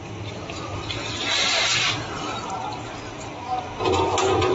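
Rinse water poured off washed rice from an aluminium pressure cooker, splashing briefly into a steel sink about one and a half seconds in. Faint knocks and clatter near the end.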